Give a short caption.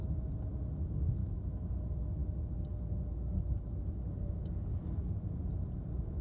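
A car driving along a road, a steady low rumble of engine and tyres.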